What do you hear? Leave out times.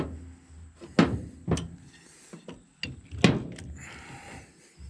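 Irregular metal knocks, clanks and scrapes of parts and hand tools being handled during drive-shaft U-joint work.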